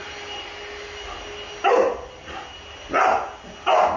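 Boxer dog barking four times at a running handheld cordless vacuum cleaner, whose motor hums steadily underneath. The barks start about two seconds in, the first the loudest.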